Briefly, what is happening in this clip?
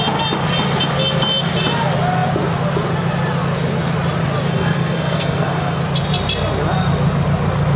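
Road traffic with people's voices and shouting: a vehicle engine running close by.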